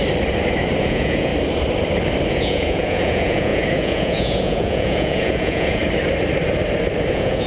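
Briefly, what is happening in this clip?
Go-kart engine running with wind rush on a helmet-mounted camera as the kart is driven around the track and into the pit lane.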